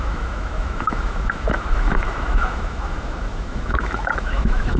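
Steady wash of sea surf, with a few short sharp ticks now and then.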